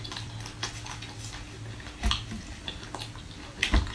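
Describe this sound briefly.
Close-up biting and chewing of hard-frozen ice cream bars on sticks: irregular sharp crunches and cracks as the frozen bar breaks between the teeth, a few much louder bites among them. A steady low hum lies under it.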